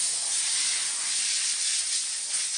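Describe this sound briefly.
Steam washer gun spraying hot water and steam into a car's engine bay.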